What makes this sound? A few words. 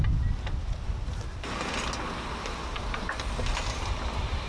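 wind noise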